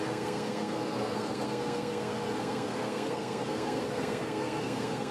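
Steady mechanical hum: an even drone with several held low tones that does not change.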